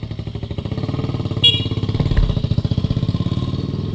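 Motorcycle engine idling with a fast, even putter, and a brief high beep about one and a half seconds in.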